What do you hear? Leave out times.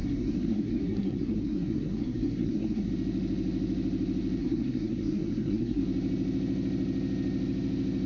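Turbocharged Subaru flat-four of a Factory Five 818 kit car idling steadily and loudly with no muffler fitted, its exhaust open at or near the turbo outlet.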